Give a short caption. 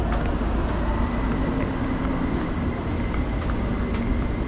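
Steady outdoor urban background noise: a low rumble with a faint thin high tone running through most of it and scattered light clicks.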